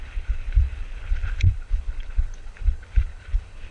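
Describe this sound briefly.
Wind buffeting a helmet-mounted action camera's microphone during a fast mountain bike descent on a dirt trail, over a steady hiss of tyres rolling on dirt. Sharp knocks from the bike hitting bumps come through now and then.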